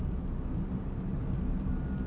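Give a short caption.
Steady low rumble of a car driving, engine and tyre noise on a wet road heard from inside the cabin through a windshield-mounted dash camera's microphone.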